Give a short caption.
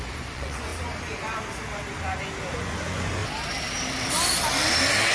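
Urban street traffic: a steady rumble of passing cars.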